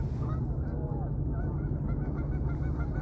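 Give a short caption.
A flock of geese honking continually, many short overlapping calls, over a steady low rumble.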